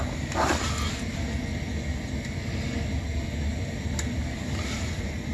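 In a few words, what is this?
metal fittings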